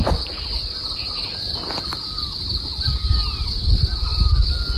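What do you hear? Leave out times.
Steady high-pitched insect drone.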